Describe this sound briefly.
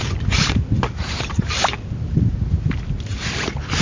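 Nipper pump (yabby pump) worked in wet sand: a run of irregular sharp sucking and squelching strokes as the pump is plunged, drawn up and emptied to bring up pink nippers.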